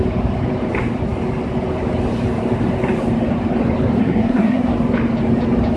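A steady low electrical hum over a rumbling background noise.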